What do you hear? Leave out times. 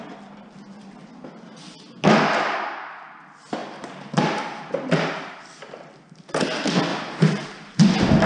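Hardwood floorboards being pried up with a steel crowbar.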